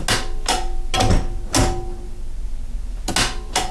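Remington desktop manual typewriter clacking: about six sharp mechanical strikes, four spread over the first two seconds and two close together near the end, some followed by a brief metallic ring.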